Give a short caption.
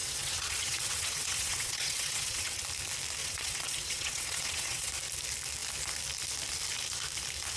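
Sliced pork belly and garlic cloves sizzling steadily in oil in a nonstick frying pan, with occasional light taps and scrapes of a spatula as the slices are turned.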